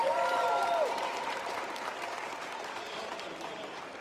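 Audience applauding, with a few voices calling out near the start; the clapping is loudest at first and slowly dies down.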